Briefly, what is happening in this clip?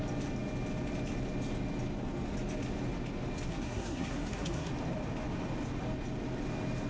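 Cabin noise inside a Neoplan/ΕΛΒΟ N4007 city bus under way: steady engine and drivetrain rumble with a faint whine and road noise.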